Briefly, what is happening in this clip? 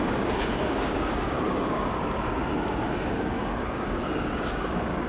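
A train rumbling on the tracks, with faint squealing tones that slide up and down over the noise.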